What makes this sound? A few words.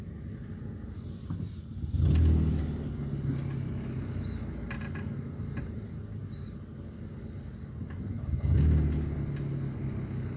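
road traffic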